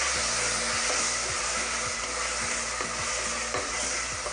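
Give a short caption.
Potatoes in coriander paste sizzling in hot oil and ghee in a pressure cooker pot, stirred with a spatula that clicks and scrapes against the pot.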